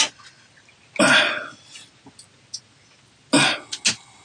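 A man's short, forceful breaths out, cough-like, as he strains with his hands. There is one just over a second in, and another about three and a half seconds in followed by a brief one. A short sharp click comes right at the start.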